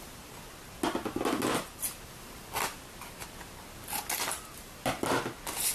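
Scissors snipping a corner off white cardstock, with handling rustles of the card and metal die: a few short, separate cuts, the loudest a little after five seconds in.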